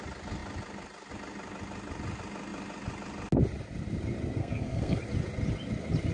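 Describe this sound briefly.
Car cabin noise while driving on an unpaved dirt road: a loud, steady low rumble of tyres and engine.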